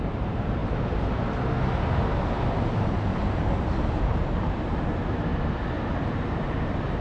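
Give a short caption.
Paris Métro train running: a loud, steady noise that holds level throughout, without distinct clicks or changes.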